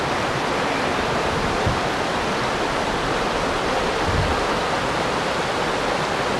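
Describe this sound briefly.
River rapids: white water pouring over a wide, low cascade, making a steady, even rush.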